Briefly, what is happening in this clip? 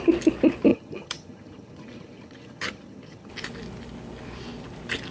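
A man eating a chicken wrap with his mouth full.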